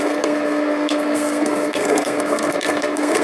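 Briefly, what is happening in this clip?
Dough being pressed and rolled out by hand on a stone countertop: soft squishy handling with scattered sharp taps and clicks, over a steady low hum.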